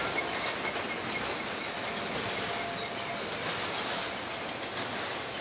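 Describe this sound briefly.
Double-stack intermodal container train's well cars rolling past close by, a steady rumble and clatter of steel wheels on rail.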